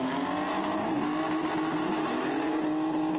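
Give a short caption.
Several demolition derby mini trucks and small SUVs revving their engines at once, a loud continuous din of overlapping pitches that keep climbing and falling as the drivers accelerate and back off across the arena.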